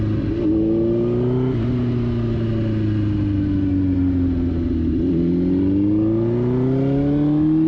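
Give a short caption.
2005 Suzuki GSX-R1000 K5 inline-four engine under way, its note rising and falling with the throttle, with several sudden jumps in pitch at gear changes, over steady wind and road noise.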